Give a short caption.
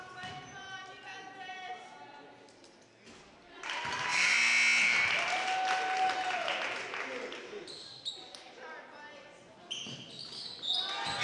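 A basketball bouncing on a gym's hardwood floor amid spectators' voices.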